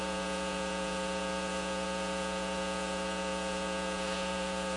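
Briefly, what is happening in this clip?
Steady electrical mains hum: a constant low buzz with a stack of higher overtones, unchanging throughout.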